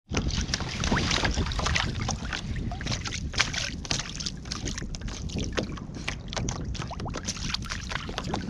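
Wind buffeting the microphone with a steady low rumble, and small waves slapping and splashing against a plastic sit-on-top kayak's hull in many short splashes. The sound cuts out briefly at the very start.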